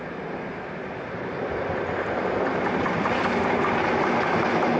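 British Rail Class 73 electro-diesel locomotive E6003 approaching and passing, its rumble growing steadily louder, with the clatter of wheels over rail joints coming through as it draws close.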